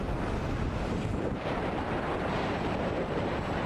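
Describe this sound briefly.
Airflow buffeting the onboard camera's microphone on a Skywalker RC plane in flight: a loud, steady rush of wind.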